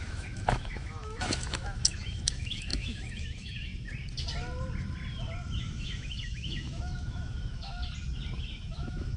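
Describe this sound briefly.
Birds calling over and over in short, curved calls.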